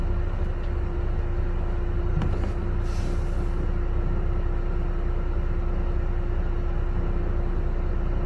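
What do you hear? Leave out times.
Inside a double-decker bus: the engine running with a steady low rumble and a constant hum.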